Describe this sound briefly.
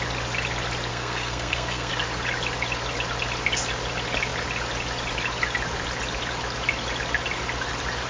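Water pouring and trickling steadily into a filling aquarium, with many small splashes and crackles, over a constant low hum.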